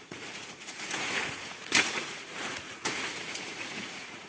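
Leaves and branches rustling and twigs crackling as people push through dense forest undergrowth, with two louder snaps, one just after one and a half seconds in and another about a second later.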